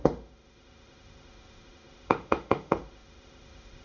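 Small LED board rapped against a tabletop in quick runs of knocks: two knocks at the start, then four in fast succession about two seconds in.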